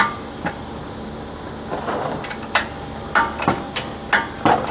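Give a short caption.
Hand ratchet clicking in short, uneven strokes as it tightens bumper mounting bolts: sharp separate clicks spaced irregularly, a few with a brief metallic ring.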